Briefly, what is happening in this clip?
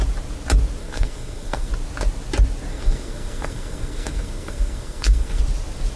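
A stack of baseball trading cards being flipped through by hand: irregular light clicks and taps as each card is slid off the pile, with a few louder taps.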